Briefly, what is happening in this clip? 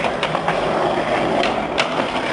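Skateboard wheels rolling with a steady rumble, broken by repeated sharp clacks of the board hitting the ground.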